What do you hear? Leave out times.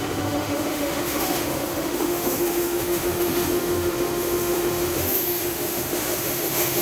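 Pressure washer running: the pump motor's steady, rapidly pulsing hum under the hiss of a high-pressure water jet spraying over a motorcycle.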